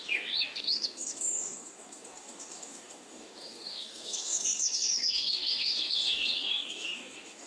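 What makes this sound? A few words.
birds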